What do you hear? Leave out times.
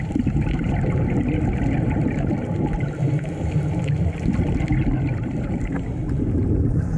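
Muffled underwater rumble with bubbling and gurgling, picked up by a diver's camera under water: steady throughout, with no distinct events.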